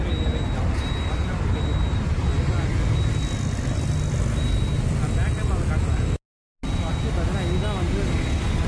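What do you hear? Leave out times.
Steady wind rumble on the microphone and road noise from riding a motorcycle in city traffic, with a man's voice faintly under it. The sound drops out completely for a moment late on.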